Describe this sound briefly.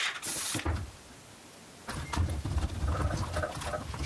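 Paint-loaded sponges dabbed against an AR-15 rifle and the cardboard under it: irregular soft taps and scuffs.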